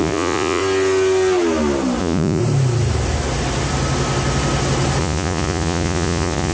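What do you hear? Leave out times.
Kawasaki Ninja 400 parallel-twin engine on a chassis dyno, its revs rising through a run.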